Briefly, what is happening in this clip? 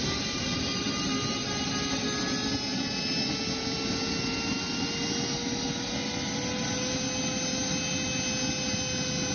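Radio-controlled aircraft flying, its whine slowly rising and falling in pitch as it moves around, over a steady rushing wind noise on the microphone.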